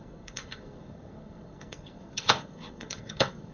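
Scattered keystrokes and clicks on a computer keyboard and mouse, a dozen or so short separate clicks with gaps between them, the loudest two near the end.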